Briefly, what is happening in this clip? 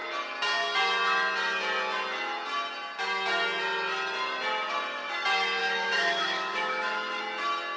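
Change ringing on a 1954 Gillett and Johnston ring of eight church bells: a steady, even run of bell strikes with no gaps.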